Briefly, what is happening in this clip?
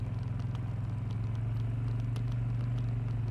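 John Deere tractor engine running steadily at a constant speed, with light rattling from the machine.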